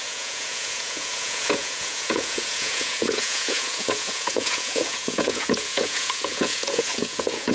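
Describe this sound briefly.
Pieces of meat sizzling as they fry in a black iron pot, with a steady hiss.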